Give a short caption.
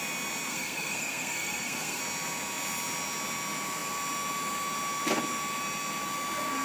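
Dump truck tipping a load of leaves: the engine and hydraulic hoist run with a steady whine as the bed lifts.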